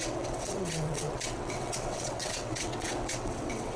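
Tarot cards being shuffled by hand: an irregular run of short papery snaps and slaps, about four a second.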